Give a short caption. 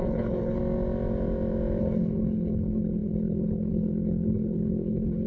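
Sport motorcycle's engine running steadily at highway cruising speed, heard from on the bike, its pitch slowly climbing.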